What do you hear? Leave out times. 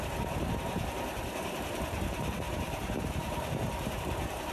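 Lattice-boom crane's diesel engine running steadily with a constant thin whine, broken now and then by dull knocks.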